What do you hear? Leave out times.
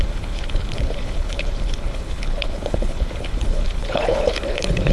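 Underwater sound picked up by a submerged camera: a muffled water rumble that swells several times, with many faint scattered crackling clicks.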